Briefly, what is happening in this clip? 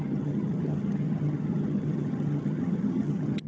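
Steady rumble inside the cabin of a Boeing 737-400 on final approach, with engine noise and rushing air heard from a window seat.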